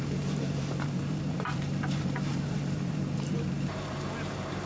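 A steady low engine hum, with a sharp metallic clank about one and a half seconds in.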